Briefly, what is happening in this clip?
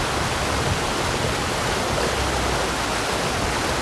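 Steady rushing water like a stream, an even hiss spread from low to high.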